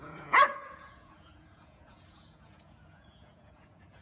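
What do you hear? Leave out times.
Dog barking.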